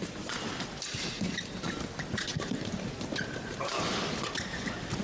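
Badminton rally in men's doubles: rackets striking the shuttlecock in quick, irregular cracks, with short shoe squeaks on the court and a brief swell of crowd noise about four seconds in.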